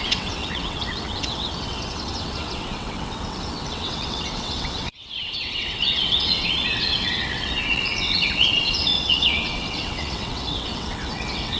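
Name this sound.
birds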